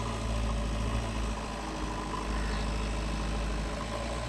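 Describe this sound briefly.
Diesel engine idling steadily with a low, even hum.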